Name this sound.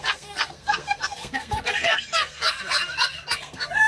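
laughter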